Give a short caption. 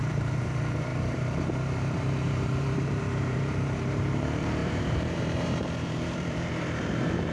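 Quad bike (ATV) engine running steadily.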